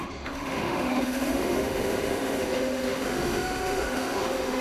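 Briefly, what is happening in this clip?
Wood lathe running while a turning gouge cuts a spinning poplar blank: a steady motor hum under the rough scraping hiss of wood being cut, with abrupt jumps in the sound several times as shots change.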